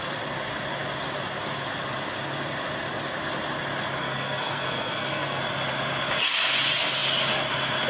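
Semi-truck diesel engine running steadily, with a loud short hiss of air brakes about two-thirds of the way in. Near the end comes a quick run of short squeaks, each falling in pitch, about four a second.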